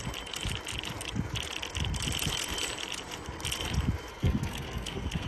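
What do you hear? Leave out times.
Bicycle ridden over a cracked concrete path, its parts rattling and clicking irregularly over a low, uneven rumble.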